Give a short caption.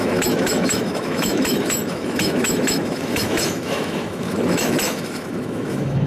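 Railway wheels rolling over a rail joint, giving quick groups of sharp metallic clicks, clickety-clack.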